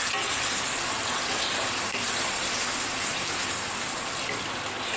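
Yogurt-marinated liver frying in hot ghee in an iron karahi: a steady sizzling hiss that slowly dies down, with a few light knocks of the wooden stirring spoon.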